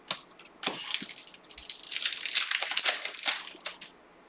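Trading card packaging crinkling and crackling as it is handled and opened. Two sharp clicks come first, then dense crackling for about three seconds that stops shortly before the end.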